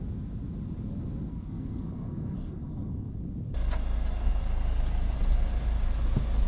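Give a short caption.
A car driving, heard from inside: steady engine and tyre rumble.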